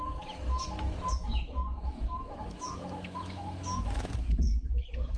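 Garden birds calling: a steady series of short, even notes about two a second, with high, quick falling chirps over it. The series stops about three and a half seconds in, where a brief rush of noise cuts across.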